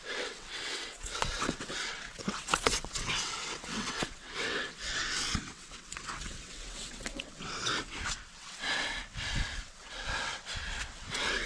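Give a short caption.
A rock climber's hard, rhythmic breathing close to a helmet-mounted microphone as he works up a granite crack. Occasional sharp clicks and scrapes of hands, shoes and gear on the rock.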